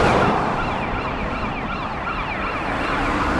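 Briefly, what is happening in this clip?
Emergency vehicle siren sounding over traffic noise as cars drive past.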